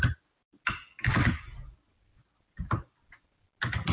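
Computer keyboard keystrokes: a handful of separate, faint key taps, spaced unevenly, as letters are typed one at a time.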